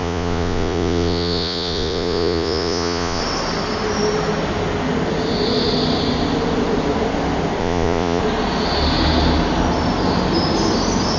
place de leglise, nonac, legende de sang
enregistré sur le tournage de legende de sang de Julien Seri
Nonac, France